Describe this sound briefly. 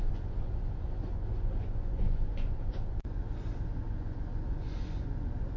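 Steady low rumble of a KiHa 110 diesel railcar's engine, heard inside the carriage.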